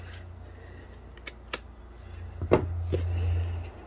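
A few small clicks and crackles of fingers picking at the cellophane wrap on a small cardboard box, over a low rumble.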